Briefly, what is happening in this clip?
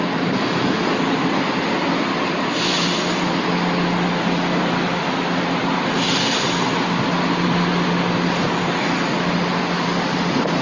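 São Paulo Metro Frota K train standing at a platform with its doors open, its onboard equipment humming steadily.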